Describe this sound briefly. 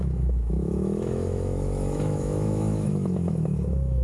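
Honda sport ATV engine running and revving as it is ridden, its pitch rising and falling again and again.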